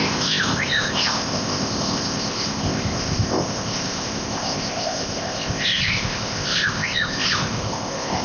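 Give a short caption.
Outdoor ambience: a steady high insect trill with short bird chirps now and then.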